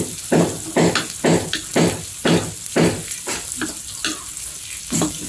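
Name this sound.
spatula and wok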